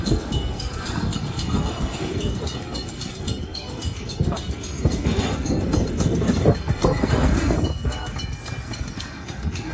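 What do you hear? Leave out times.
Freight cars of a passing train, tank cars and covered hoppers, rolling by at a grade crossing: a steady rumble of steel wheels on rail with repeated clacks.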